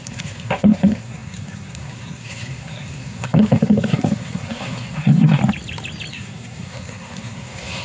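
An animal calling in three short, loud bouts: once about half a second in, a longer run of quick calls around three seconds in, and again about four and a half seconds in.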